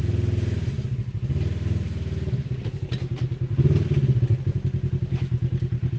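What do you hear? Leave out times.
Sport side-by-side UTV engine running at low speed, its pitch rising and falling in repeated throttle blips as it crawls over rock ledges.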